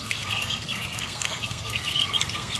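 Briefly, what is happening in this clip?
A flock of ducklings peeping, many faint, short, high chirps overlapping without a break.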